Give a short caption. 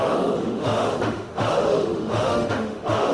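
Group Sufi dhikr chanting.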